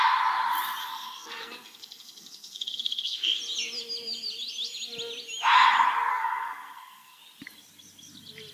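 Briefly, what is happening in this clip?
Red fox barking.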